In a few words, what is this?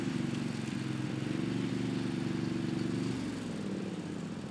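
lawn tractor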